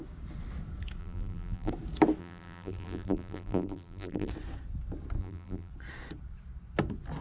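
Threaded PVC pipe fittings being screwed together and tightened with tongue-and-groove pliers: scattered plastic clicks, creaks and knocks of the fittings and the metal pliers, with a sharper knock about one and a half seconds in and another near the end.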